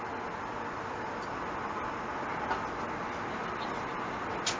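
Steady engine and air noise inside a jet airliner's cabin, an even rushing drone at a constant level.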